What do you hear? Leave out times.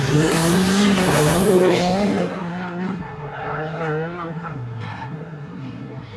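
Competition car driven hard around a tight corner, its engine running high with tyres squealing and wavering in pitch.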